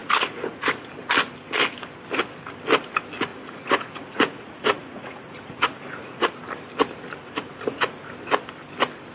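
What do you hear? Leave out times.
A person eating close to the microphone: crisp crunching bites and wet chewing, with irregular clicks and smacks.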